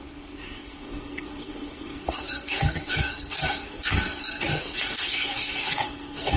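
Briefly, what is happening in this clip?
Glassware clinking and scraping as a cookie-crumb pie crust is mixed in a glass bowl and pressed into a glass pie plate.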